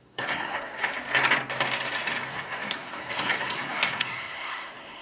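Rapid mechanical clicking and rattling that starts suddenly, with irregular louder clicks through it.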